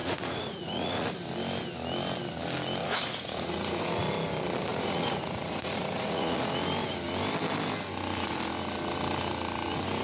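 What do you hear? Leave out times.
Backpack brush cutter's petrol engine running under load while cutting grass.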